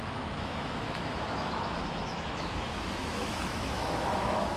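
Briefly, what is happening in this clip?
Steady rumble of road traffic.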